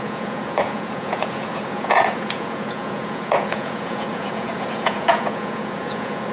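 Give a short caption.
Knife slicing through grilled chicken breast on a cutting board.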